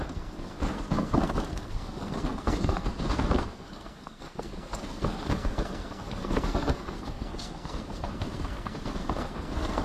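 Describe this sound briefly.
Full-suspension mountain bike riding down a rough trail: tyres rolling over dirt and stones, with irregular rattles and clatters from the bike over bumps and a steady low rumble.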